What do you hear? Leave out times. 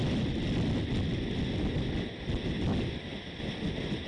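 Loud wind and road rush buffeting an action camera's microphone on a moving vehicle, with engine noise underneath.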